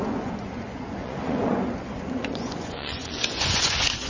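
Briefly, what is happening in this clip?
Irregular rustling and crackling.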